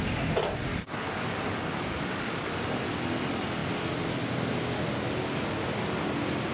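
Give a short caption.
Loud, steady din of a sawmill's main production line: saws, conveyors and rollers running together, with short high-pitched whines now and then.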